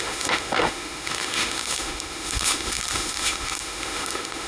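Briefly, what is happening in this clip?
Plastic packaging crinkling and rustling in the hands.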